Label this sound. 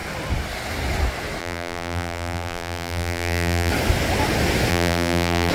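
ocean surf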